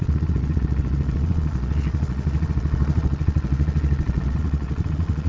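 Quad bike (ATV) engine idling close by, a steady rapid throb with no revving.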